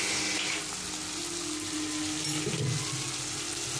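Chopped tomato and masala frying in a pan, sizzling loudly for the first second and then settling to a softer sizzle, with a couple of light knocks partway through.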